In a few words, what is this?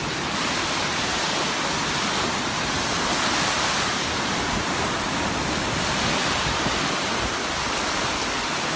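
ocean waves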